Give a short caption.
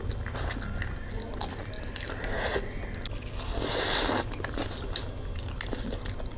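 Two people slurping and chewing spicy instant noodles.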